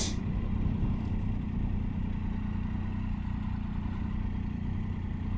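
Triumph Tiger 800 XCa's three-cylinder engine running steadily at low revs, with a brief hiss shortly after the start.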